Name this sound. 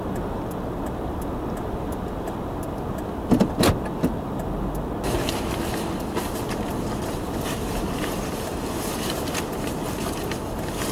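car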